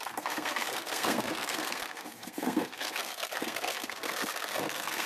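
Plastic wrapping crinkling and rustling as a clutch disc sealed in a plastic bag is handled in its cardboard parts box. The crackling runs on with no break.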